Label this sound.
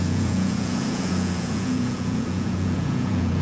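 diesel train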